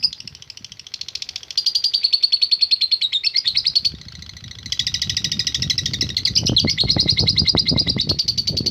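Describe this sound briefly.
Fischer's lovebird giving a long chattering trill (ngekek).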